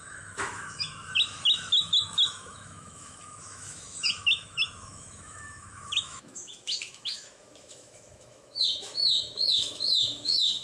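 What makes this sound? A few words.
chick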